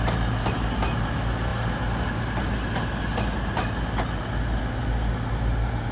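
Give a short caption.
CrossCountry Voyager diesel multiple unit moving slowly out of the platform, its underfloor diesel engines running with a steady low drone.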